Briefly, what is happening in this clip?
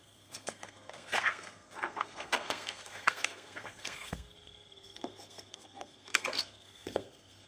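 Pen writing on notebook paper in irregular bursts of scratches and sharp taps, over a steady background of chirping crickets and insects from a night-forest ambience track.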